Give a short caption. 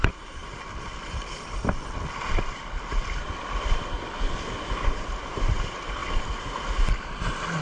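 Surf washing in over a shallow sandy beach, with wind buffeting the microphone.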